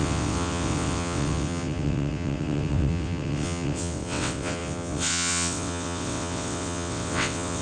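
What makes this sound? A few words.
factory machinery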